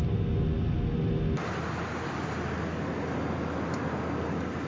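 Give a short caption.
Airbus A319 engine and airflow noise heard inside the cabin, a steady roar.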